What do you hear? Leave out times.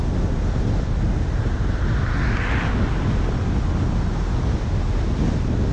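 Wind buffeting the microphone of a moving car, over a steady low road and tyre rumble.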